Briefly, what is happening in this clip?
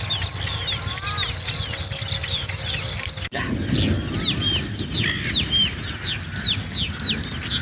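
Many small birds chirping and twittering.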